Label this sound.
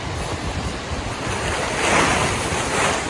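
tent fabric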